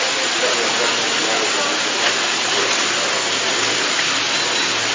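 Steady rushing noise at an even level, with faint, indistinct voices in the background.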